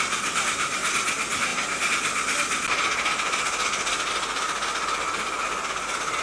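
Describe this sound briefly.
Miniature ride-on railway locomotive hauling loaded passenger cars along the track, running steadily with a fast, even beat over a hiss.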